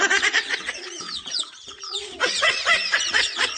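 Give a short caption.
Many young chicks peeping together.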